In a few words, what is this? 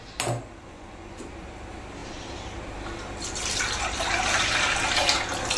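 liquid pouring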